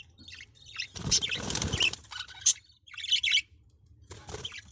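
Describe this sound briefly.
Budgerigars chirping in short, high, scratchy calls.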